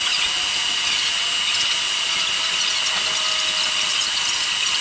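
Acetylene torch flame hissing steadily, with a thin high whistle over it, as it heats a sword blade for the hardening heat treat. It starts abruptly just after the start and cuts off just before the end.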